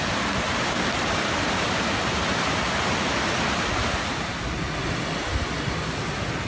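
A small waterfall pouring down a rock face, a steady rushing of falling water that eases slightly a little past halfway.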